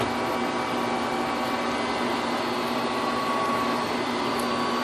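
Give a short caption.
Steady mechanical hum made of several constant tones, like a fan or blower running in a small room, unchanged throughout. The bearing being fitted by hand makes no distinct sound over it.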